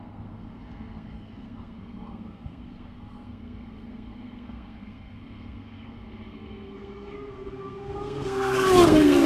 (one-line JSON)
{"title": "Silverstone Circuit, Towcester, UK - british motorcycle grand prix 2019 ... moto two ... fp2 ...", "date": "2019-08-23 15:10:00", "description": "british motorcycle grand prix 2019 ... moto two ... free practice two ... maggotts ... lavalier mics clipped to bag ... bikes often hitting their rev limiter ...", "latitude": "52.07", "longitude": "-1.01", "altitude": "158", "timezone": "Europe/London"}